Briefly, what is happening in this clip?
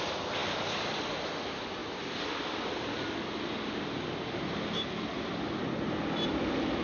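Boeing 767-300 airliner landing: the sound of its two jet engines grows steadily louder on approach.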